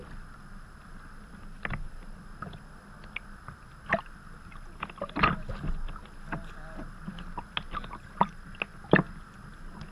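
Sea kayak paddle blades dipping into the sea and splashing on each stroke, with water sloshing against the kayak's hull. The splashes come irregularly, the loudest about five and nine seconds in.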